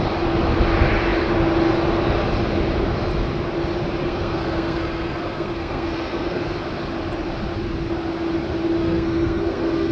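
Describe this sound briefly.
Boeing 747-8F freighter's four GEnx-2B jet engines at taxi power as the aircraft taxis past.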